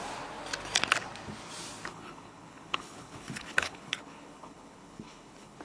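Kittens scampering and pouncing on a shag rug: soft scuffs and a scatter of short, sharp taps and clicks, a quick cluster about a second in and a few single ones later, with no string ringing.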